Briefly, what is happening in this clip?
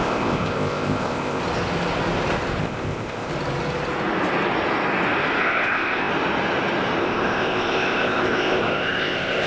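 Airbus A320 jet engines. First a taxiing A320's steady engine noise close by.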